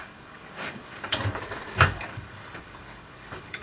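A few faint knocks and clicks in a quiet room, with one louder thump about two seconds in.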